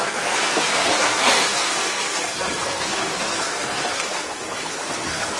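Steady rush of water and wind around a sailboat under way in about 15 knots of wind, swelling briefly about one and a half seconds in.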